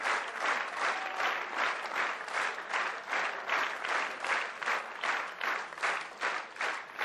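Theatre audience applauding in rhythmic unison, about two claps a second, fading toward the end.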